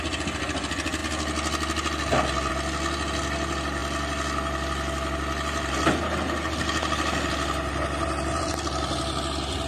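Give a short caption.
Hitachi hydraulic excavator's diesel engine running steadily while loading a dump truck.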